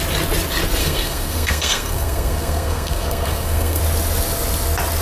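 Semi-wholegrain Vialone Nano rice toasting in butter and oil in a stainless steel pan, a faint sizzle as a wooden spoon stirs it, with a few light clicks.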